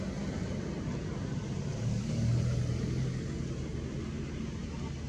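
A motor vehicle engine running nearby with a steady low hum, growing louder about two seconds in and then easing off.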